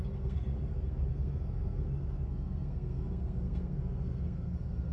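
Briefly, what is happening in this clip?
Inside a moving bus: steady low rumble of the engine and road with a low droning hum.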